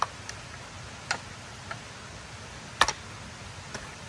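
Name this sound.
shovel digging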